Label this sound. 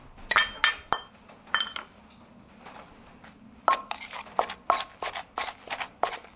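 mortar and pestle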